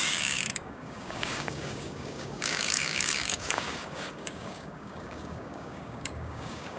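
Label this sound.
fly reel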